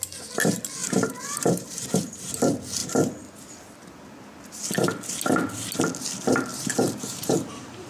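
Stone pestle worked back and forth over a flat grinding stone (sil-nora), crushing khesari dal into paste: rough scraping strokes about two a second, in two runs with a short pause between them.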